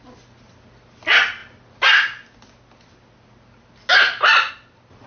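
Maltese puppy play-barking at a sock: four short barks in two pairs, about two and a half seconds apart.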